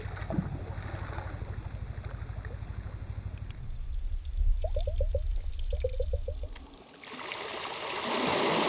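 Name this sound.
water lapping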